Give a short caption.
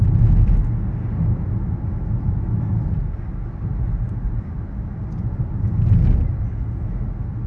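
Road and tyre noise inside a moving car's cabin.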